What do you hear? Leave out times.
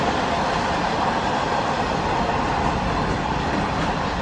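Long freight train of open-top wagons passing close by: a steady noise of wagon wheels running over the rails.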